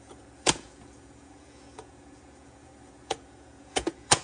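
Sharp plastic clacks of a hand-operated push-down vegetable chopper being struck to dice onions: one loud whack about a second in, a fainter click or two later, then two loud whacks in quick succession near the end.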